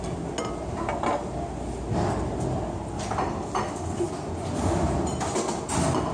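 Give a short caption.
Dishes and serving utensils clinking and clattering, a scatter of short sharp knocks over a steady background din.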